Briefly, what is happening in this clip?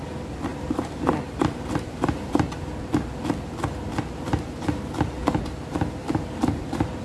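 Knife chopping tender jackfruit on a plastic cutting board.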